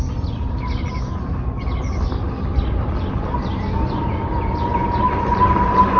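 Small birds chirping in quick, falling notes. Under them, the steady high whine of the Haoqi Rhino e-bike's electric motor grows louder as the bike approaches.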